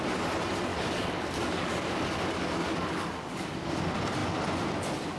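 Grape destemmer machine running steadily with a low hum, throwing out stripped grape stems.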